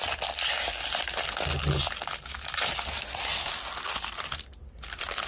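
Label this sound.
plastic wrapper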